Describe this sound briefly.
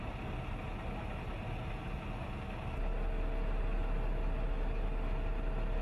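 Fuel truck's engine and fuel pump running steadily during refuelling. It gets louder.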